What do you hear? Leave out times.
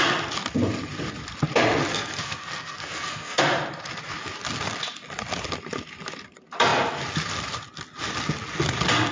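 Close handling noise: black plastic sheeting rustling and crackling while crumbly white material is broken up by hand.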